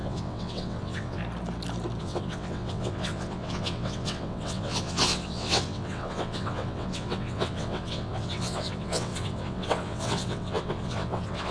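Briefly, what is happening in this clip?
Close-miked eating: chewing and biting with scattered crisp crunches from fried food such as pakoras and papad, a few crunches louder than the rest, over a faint steady low hum.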